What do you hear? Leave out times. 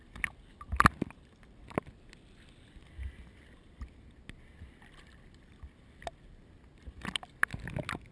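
Muffled underwater sound heard through a GoPro's waterproof housing.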